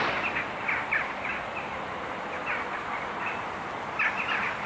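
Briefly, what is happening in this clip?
Small birds chirping: scattered short, high calls over a faint steady background hiss.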